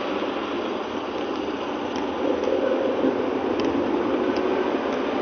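Cabin noise of a moving car: a steady rush of engine and road noise that grows a little louder about two seconds in, with a faint steady hum.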